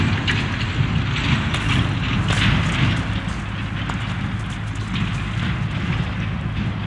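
Wind buffeting the microphone, a steady low rumble, with scattered crunching of footsteps and puppy paws on frost-covered gravel.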